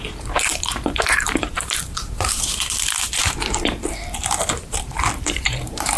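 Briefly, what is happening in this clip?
Close-miked chewing of flaky kouign-amann pastry: frequent sharp crackles as the crisp, caramelised laminated crust breaks between the teeth.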